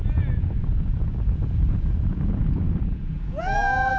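Wind rumbling steadily on the microphone of a camera moving through the air on a towed parasail rig. Near the end a high, drawn-out voice call rises and then falls.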